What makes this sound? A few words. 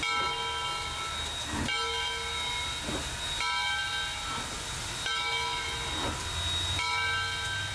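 steam locomotive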